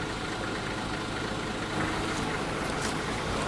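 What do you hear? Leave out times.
An engine idling steadily.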